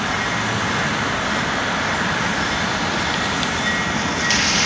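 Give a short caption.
Steady low rumble of an approaching train led by two GP38-2 diesel locomotives, mixed with road traffic.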